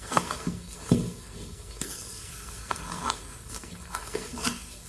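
Steel spoon stirring a dry, crumbly roasted mixture in a metal kadai, with scraping and a few light clicks of the spoon against the pan. The two loudest knocks come about half a second and a second in.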